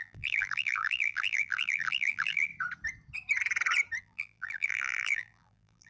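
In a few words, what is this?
bulbul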